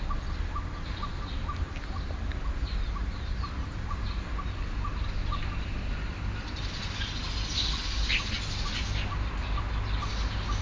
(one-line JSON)
{"title": "慶安廟, 宜蘭市黎明里 - In the temple plaza", "date": "2014-07-26 11:47:00", "description": "In the temple plaza, Traffic Sound, Birds\nSony PCM D50+ Soundman OKM II", "latitude": "24.74", "longitude": "121.77", "altitude": "7", "timezone": "Asia/Taipei"}